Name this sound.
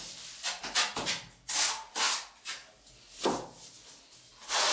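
trowel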